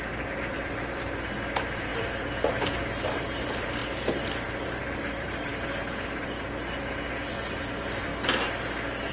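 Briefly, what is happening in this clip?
Steady hum of a DeltaWrap 200 overwrapping machine running, with a few sharp clicks and crinkles as plastic DVD cases are wrapped in film.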